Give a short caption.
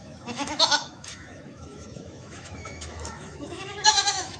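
Goat bleating.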